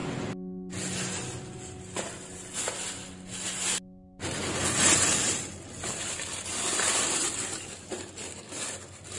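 Thin plastic shopping bag crinkling and rustling as it is handled and opened, in uneven bursts of crackle.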